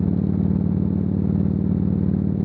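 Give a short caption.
Motorcycle engine running steadily at cruising speed, picked up by a camera on the bike behind its fairing, with a constant rush of wind and road noise.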